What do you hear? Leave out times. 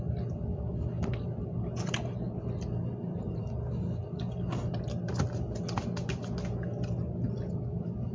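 A person chewing soft bread soaked in spicy cup-noodle broth, with scattered short clicks over a steady low room hum.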